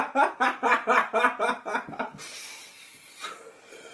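A man laughing in a rapid run of short "ha" pulses, about five a second, for about two seconds, then a hissing breath through the mouth for about a second, a reaction to the heat of a Black Cobra chili he has just chewed.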